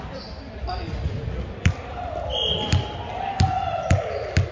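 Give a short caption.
Volleyball play in a large hall: a string of sharp hits of the ball, echoing.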